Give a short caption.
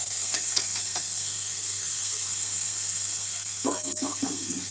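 Blended pepper, onion and ginger purée poured into a pot of frying egusi (ground melon seed), setting off a loud, steady sizzle that starts at once and slowly eases.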